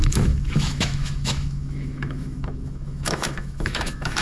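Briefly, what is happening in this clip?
Hardware of a Doorwin bi-fold door being worked by hand: a lever handle turned and a bolt knob moved, giving a series of clicks and knocks.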